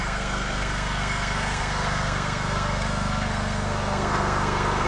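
Steady low drone of an engine running at idle, even throughout, with one faint click about four seconds in as the fridge door is handled.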